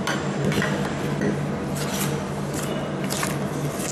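Hands handling product packaging: a few light knocks and clicks in the first second and a half, then short bursts of paper rustling as instruction leaflets are lifted out, over a faint steady hum.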